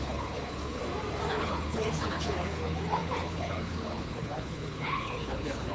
Zugeinfahrt des Zuges nach Laufen Delémont